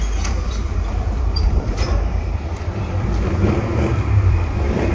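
Distant jet noise from a formation of BAE Hawk jet trainers flying past: a steady low rumble that swells a little past halfway.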